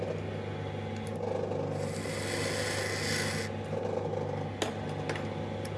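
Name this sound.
lathe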